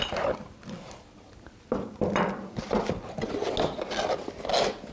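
A cardboard box being opened and handled, with a series of sharp clicks and knocks as machined metal 90-degree brackets are taken out and set down on a tabletop, and scraping and rustling in between.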